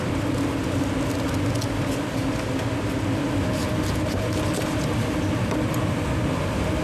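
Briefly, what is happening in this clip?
Steady kitchen ventilation hum.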